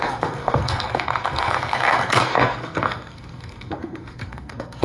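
Scissors cutting through crinkly clear plastic packaging: dense crackling and snipping for about three seconds, then quieter rustling of the plastic with a few light clicks and one sharper click near the end.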